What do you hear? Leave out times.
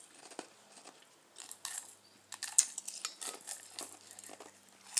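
Crushed ice being crunched and chewed in the mouth.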